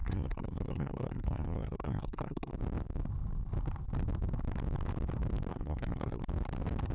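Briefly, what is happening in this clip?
Wind buffeting a helmet-mounted camera's microphone during a mountain bike ride down a bumpy, rocky dirt trail, with a steady low rumble.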